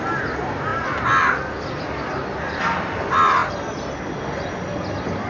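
Crows cawing: several short harsh calls a second or two apart, the loudest near the end.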